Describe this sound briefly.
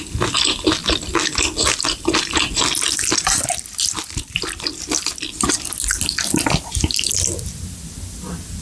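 Close-miked eating of malatang hot pot: wet chewing of soup-soaked ingredients.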